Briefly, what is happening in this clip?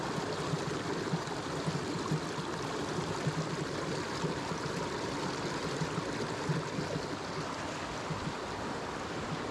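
Small creek flowing steadily: an even, unbroken rush of running water.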